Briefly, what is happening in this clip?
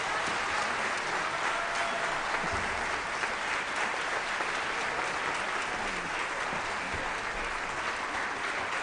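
Concert-hall audience applauding.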